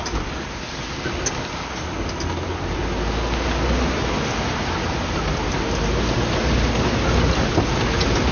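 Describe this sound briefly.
Inside the cabin of a jeep driving on a rough, muddy track.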